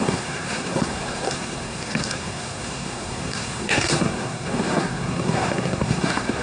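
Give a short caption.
Steady light hiss of snow coming down outdoors.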